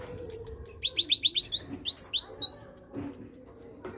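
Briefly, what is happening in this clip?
Great tit singing.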